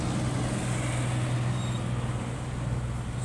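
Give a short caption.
Street traffic: a motor vehicle's engine running close by with a steady low hum over road noise.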